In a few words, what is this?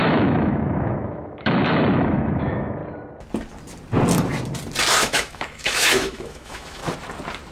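gunshot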